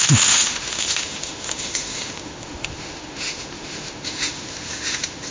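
A brief loud rush of noise at the start, then faint scattered rustling and crackling of dry leaves and twigs underfoot.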